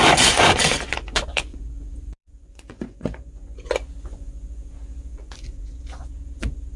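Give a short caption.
Pull-string manual food chopper mincing pollock and shrimp meat: the cord is yanked over and over in a fast, steady rhythm.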